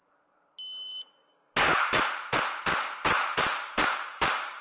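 Shot timer start beep, then a rapid string of eight shots from an AR-15-style .22 rimfire semi-automatic rifle, about three shots a second, each echoing in an indoor range.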